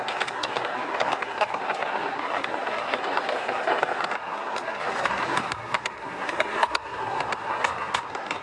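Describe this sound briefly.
Garden-scale model train rolling along its track, heard close up from one of its own cars: a steady rattling rolling noise with many small clicks.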